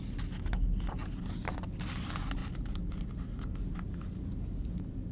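A page of a large hardcover picture book being turned by hand: paper rustling and sliding in short bursts, with a few light clicks and one sharper tap about one and a half seconds in.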